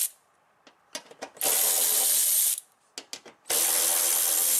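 Cordless electric ratchet spinning out 10 mm fender-liner screws in three short runs of about a second each, the first stopping just after the start, with small clicks between the runs.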